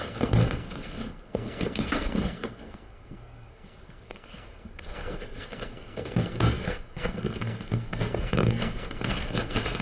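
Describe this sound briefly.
Packaging being handled during an unboxing: crinkling plastic and cardboard, with a few sharp knocks and taps as the box and its contents are moved about.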